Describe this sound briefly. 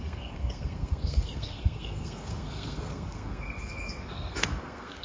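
Songbirds chirping.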